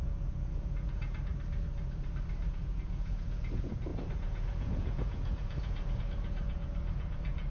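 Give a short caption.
A ferry's engines and machinery running with a steady low rumble and a constant mid-pitched hum.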